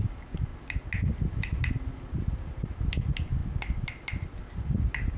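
Small plastic clicks and taps from a toy lipstick and its cap being handled, pulled apart and fitted together: about a dozen short, sharp clicks at uneven intervals, over a low rumble of handling noise.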